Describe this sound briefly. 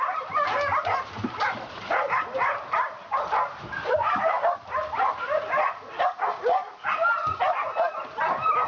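Many kennelled dogs barking at once: a dense, unbroken run of overlapping barks.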